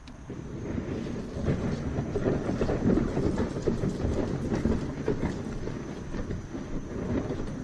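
Plastic kayak hull dragged and scraping over loose gravel, with crunching footsteps on the stones: a dense, uneven grinding rattle.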